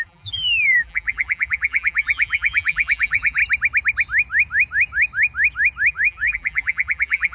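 A songbird singing: two clear down-slurred whistles, then a long rapid series of short rising notes, about six a second, with fainter chirps of other birds higher up.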